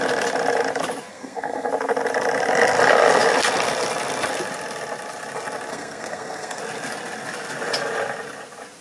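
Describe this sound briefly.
Tri-ang/Lima OO-gauge model goods train running past on sectional track: the tank wagons' wheels rattle and click over rail joints and points, over the steady hum of the locomotive's small electric motor.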